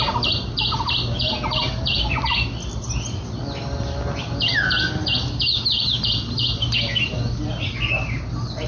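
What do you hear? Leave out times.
Bird calls.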